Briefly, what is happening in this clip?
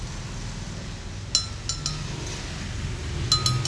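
A metal spoon clinking against a glass blender jar as dragon fruit flesh is scraped off into it.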